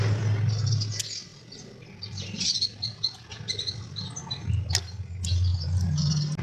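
Light clicks and taps of hands fitting a wire terminal inside a battery charger. Birds chirp in the background over a low steady hum.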